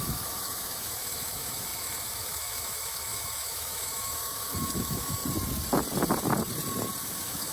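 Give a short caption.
Chevrolet Silverado 2500HD's Vortec gasoline V8 idling with the hood open, its level swelling and easing unevenly.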